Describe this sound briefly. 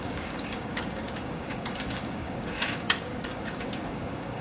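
Plastic spiral wrap being wound around a bundle of wires and a filament tube: light clicks and rustles of the plastic.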